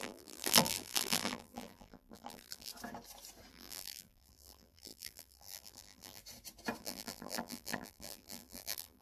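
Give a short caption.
Fine 320-grit wet-and-dry sandpaper rubbing back and forth in quick, rapid strokes on the hard plastic of a car dashboard storage-lid catch, smoothing down a raised edge.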